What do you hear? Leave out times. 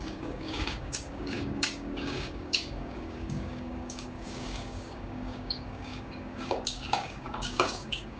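Eating chips soaked in pickle juice: a metal spoon clicking and scraping in a plastic tub, with chewing, heard as scattered faint clicks.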